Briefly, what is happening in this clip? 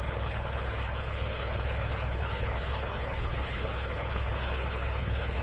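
Diesel engine of a railway maintenance-of-way track machine running steadily at low revs.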